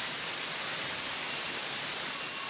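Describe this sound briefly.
Water rushing down an open water slide flume: a steady, even rush of splashing water.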